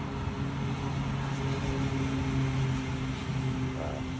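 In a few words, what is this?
engine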